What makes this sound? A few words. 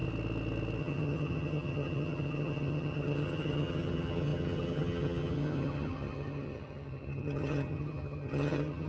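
tractor engine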